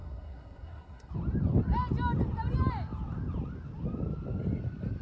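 Wind buffeting the microphone, with a burst of short, high-pitched shouts from the field about one to two and a half seconds in. A faint long wail slowly rises near the end.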